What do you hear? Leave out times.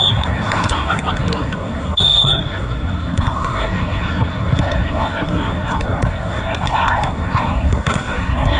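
Outdoor volleyball rally on grass: sharp smacks of the ball being hit, and players calling and shouting. A few short, shrill, whistle-like tones cut through, over a steady low rumble.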